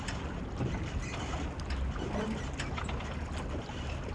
Zürich, Rote Fabrik, Schweiz - Wassersteg
Quietschen des Steges.
Zürich, Switzerland